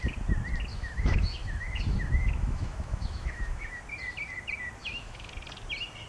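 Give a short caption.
Outdoor parking-lot sound: birds chirping through a low rumble.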